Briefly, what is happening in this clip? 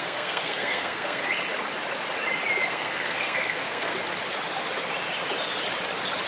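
Running stream: a steady rush of water flowing over stones, with small gurgles and splashes here and there.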